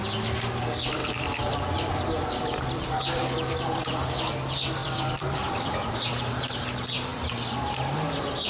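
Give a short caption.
Crunching bites and chewing of unripe green mango slices, with many sharp crackling clicks and a few louder crunches.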